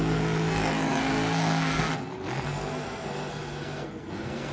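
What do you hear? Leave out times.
Monster truck engines, supercharged big-block V8s, revving and running loud, the pitch rising and falling as the trucks accelerate and back off across the dirt.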